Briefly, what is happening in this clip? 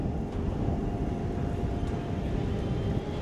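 Boeing 777F freighter's GE90 turbofan engines running at taxi power, a steady jet whine over a low rumble.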